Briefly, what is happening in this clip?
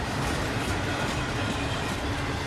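Double-stack intermodal freight train's container-laden well cars rolling past: a steady rumble of wheels on rail, with a rapid clickety-clack of wheels crossing rail joints.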